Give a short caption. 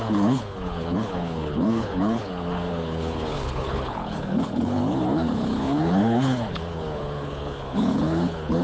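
Yamaha YZ125X two-stroke dirt bike engine, revving up and down constantly as it is ridden, with frequent knocks and rattles.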